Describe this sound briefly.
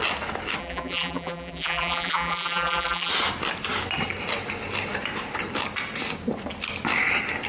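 Close-miked chewing and biting: a man eating mouthfuls of rice with braised beef ribs. Wet mouth sounds run throughout, with a few louder slurping bursts and scattered clicks of chopsticks and a metal spoon against a ceramic bowl.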